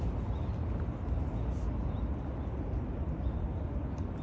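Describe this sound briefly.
Steady low outdoor background rumble with no clear single source, and a few faint clicks.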